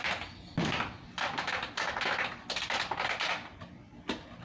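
A plastic bottle from a bottle-flip challenge clattering and knocking on a hard surface in quick bursts of taps, about every half second to second, as the flip attempts fail.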